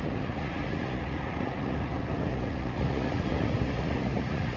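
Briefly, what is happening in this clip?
C-130's four turboprop engines running as it taxis toward the listener: a steady low drone that slowly grows louder.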